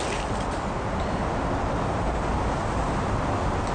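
Steady, fairly quiet outdoor background noise with no distinct sound event.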